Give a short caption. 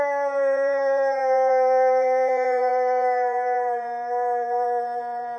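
A husky howling one long, drawn-out note that sags slightly in pitch.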